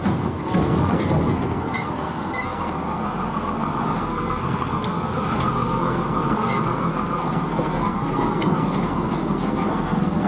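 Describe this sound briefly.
Tata 3718 multi-axle tanker truck's diesel engine running as it drives past slowly over a dirt track, with tyre noise on the dirt.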